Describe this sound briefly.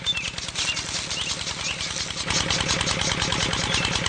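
Miniature diesel engine being hand-cranked with a fast clatter.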